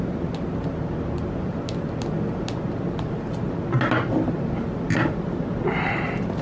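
A small blade scoring the shrink-wrap on a CD case, with light clicks and scratches, then two sharp knocks on a wooden tabletop about three and a half and four and a half seconds in as the blade and case are put down. A brief rustle of plastic wrap near the end.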